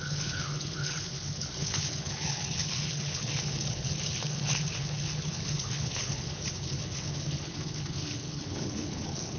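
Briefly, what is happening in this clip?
Fish pieces shallow-frying in a little oil on a hot tawa: steady sizzling with fine crackles and pops, over a low steady hum.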